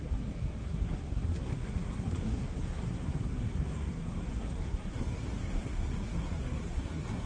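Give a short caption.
Wind buffeting the microphone: a steady, loud low rumble, mixed with the rush of shallow creek water flowing over rocks.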